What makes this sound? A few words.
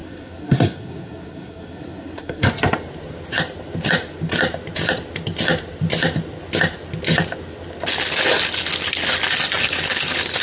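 knife chopping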